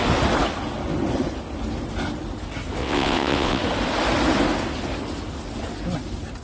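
Small waves washing onto a sandy shore, a steady wash that swells louder for a couple of seconds midway and then fades.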